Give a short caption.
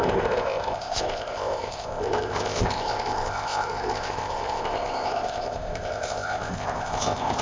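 Brushless motor and drivetrain of a 1/10-scale Traxxas TRX4 rock crawler whining under load as it crawls over rock, the pitch rising and falling with the throttle.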